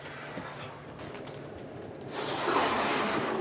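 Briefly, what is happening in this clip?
A sliding window shade pulled across a hull window by hand.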